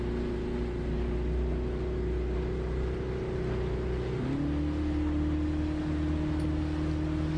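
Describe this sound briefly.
Outboard motor driving a small motorboat at speed, running steadily under a rushing noise.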